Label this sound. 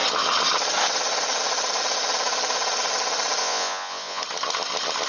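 impact wrench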